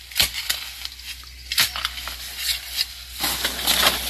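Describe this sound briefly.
A hand tool chopping.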